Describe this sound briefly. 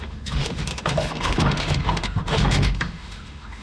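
2003 Chevy Silverado fuel pump module being worked up out of the fuel tank: irregular knocks and rattles as the assembly is twisted through the opening, with fuel sloshing and dripping back into the tank.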